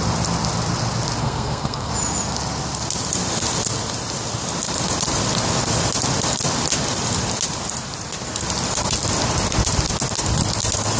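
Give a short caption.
Wood campfire crackling.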